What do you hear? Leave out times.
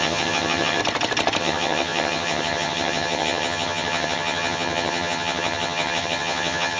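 Homemade candle-heated Stirling engine running with a fast, even mechanical clatter.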